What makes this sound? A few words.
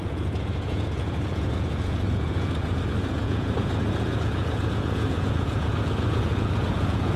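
aircraft engine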